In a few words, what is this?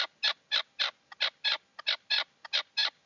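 partridge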